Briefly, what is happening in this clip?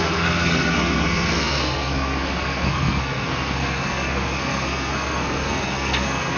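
Heavy diesel engine of a Caterpillar construction machine running steadily.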